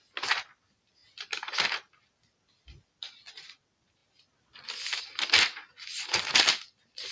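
Thin Bible pages being flipped: a run of quick rustling swishes, the last three longer and louder, with a soft bump about two and a half seconds in, while a passage in Deuteronomy is looked up.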